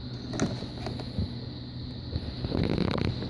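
Handling noise from a small plastic clamp meter being repositioned on a car battery cable: a few faint clicks, then a short burst of scraping and rustling about two and a half seconds in, over a faint steady hum.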